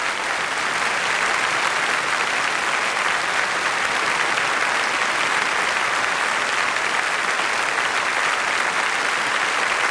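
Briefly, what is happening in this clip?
Large audience applauding.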